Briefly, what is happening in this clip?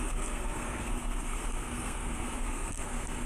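Road vehicle driving, heard from its dashcam: a steady engine hum and low road rumble.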